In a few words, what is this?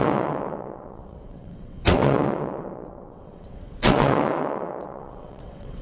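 pistol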